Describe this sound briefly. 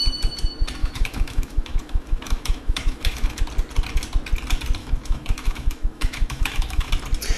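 Typing on a computer keyboard.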